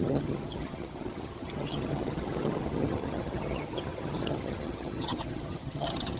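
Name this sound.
ambience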